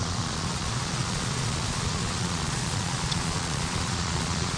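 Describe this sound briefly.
In-ground lawn sprinkler spraying water across grass, a steady hiss, with a low steady hum underneath.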